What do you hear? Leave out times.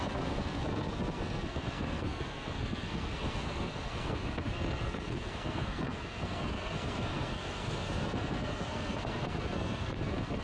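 Piaggio Beverly 300 scooter's single-cylinder engine running while riding, with heavy wind buffeting on the microphone.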